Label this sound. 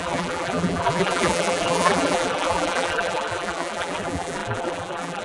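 ocean waves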